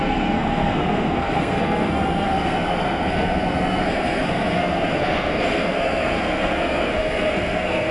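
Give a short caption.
Prague Metro 81-71M train running through a tunnel.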